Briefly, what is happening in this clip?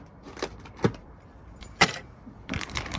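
A bunch of keys jangling and clinking as it is set down on a wooden table: a few sharp clinks.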